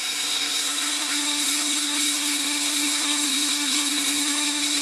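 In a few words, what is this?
disc sander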